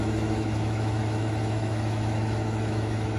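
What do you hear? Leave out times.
Flatbed tow truck engine running steadily with a constant hum.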